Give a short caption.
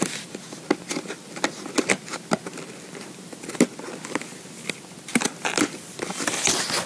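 Retail packaging of a wireless mouse being worked open: irregular crinkling, tearing and sharp clicks.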